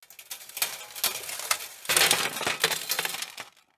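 Hard, gritty Foley material scraped and shifted in a Foley table's tray: two long gritty scrapes, the second louder, with small sharp clinks through them.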